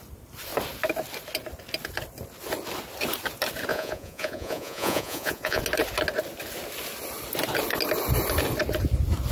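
Scattered light metallic clicks and taps as a hand handles a battery cable's ring terminal and the wiring on the tractor's engine. A low rumble comes in near the end.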